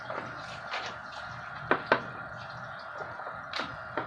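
A handful of faint, scattered ticks from wire leads being touched to the pins of a 5-pin automotive cooling-fan relay, over a faint steady hum. The relay itself gives no click when its coil is powered, the sign that its coil side is faulty and the relay is bad.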